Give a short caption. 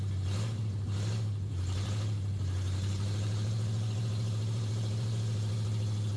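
Mercedes-Benz 500SEL 5.0-litre V8 firing and catching on its first start after a top-end overhaul.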